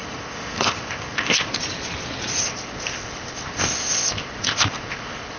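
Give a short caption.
Paper trading cards being handled: a scatter of sharp clicks and taps as the cards are picked up and touched.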